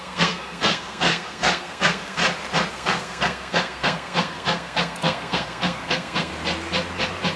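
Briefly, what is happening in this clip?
Class 52 two-cylinder steam locomotive 52 1360-8 accelerating.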